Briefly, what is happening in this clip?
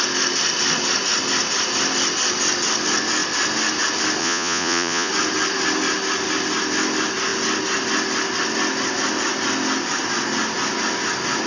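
Industrial carton folding machine running steadily: belts and rollers give a steady hum with a fast, even clatter and a high hiss.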